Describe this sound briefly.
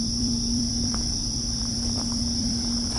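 Crickets chirping in a steady, unbroken chorus, with faint footsteps on a gravel and leaf trail.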